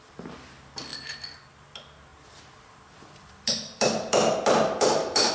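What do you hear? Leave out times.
Hammer striking the steel spindle nose of a horizontal boring mill.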